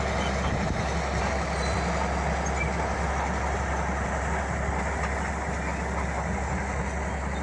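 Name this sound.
bulldozer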